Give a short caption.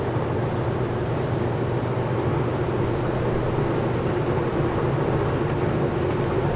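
Steady low mechanical drone with a constant hum.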